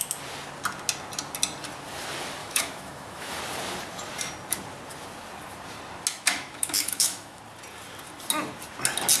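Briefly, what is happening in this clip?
Ratchet wrench snugging up a nut: scattered clicks.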